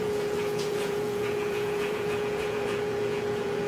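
Shop dust collector, built from parts of a Harbor Freight unit, running steadily under suction: a steady whine from its motor and impeller over a rush of air, with a few faint ticks.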